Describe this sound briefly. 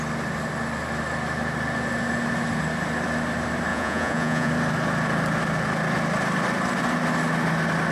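CrossCountry Voyager diesel multiple unit.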